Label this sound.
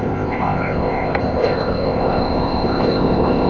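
diesel locomotive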